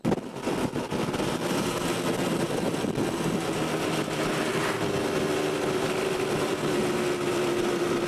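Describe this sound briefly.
ATV (quad bike) engine running at a steady cruising speed.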